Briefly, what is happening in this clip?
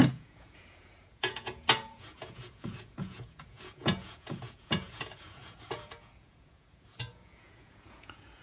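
Hex key fitting and turning a screw at the foot of an aluminium angle bracket: small metal clicks and rubbing throughout.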